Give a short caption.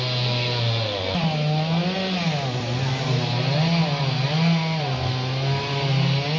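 Two-stroke chainsaw cutting through the trunk of a fallen tree, its engine pitch rising and falling as the throttle and load change.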